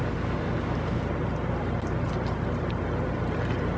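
Steady low hum and hiss of background noise, with a few faint clicks.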